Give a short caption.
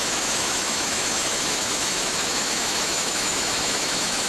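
Rotary cut-off saw with a metal-cutting blade cutting through the hinge of a steel door. It runs at full speed: a loud, steady high whine over a hissing grind.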